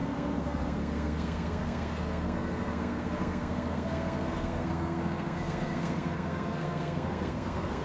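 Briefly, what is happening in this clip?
Cabin sound of a Scania N113CRB non-air-conditioned city bus on the move: its diesel engine and drivetrain running, with road noise through the open windows and occasional brief rattles. The engine note shifts in pitch a few times as the bus changes speed.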